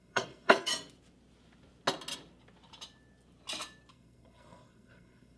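Wooden spoon knocking and scraping against the ceramic slow-cooker crock and a china bowl on its saucer while baked beans are served. A handful of sharp clinks, the loudest about half a second in, the last near four seconds, some leaving a short ring.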